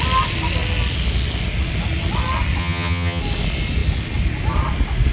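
Three short farm-animal calls, about two seconds apart, over a steady low rumble.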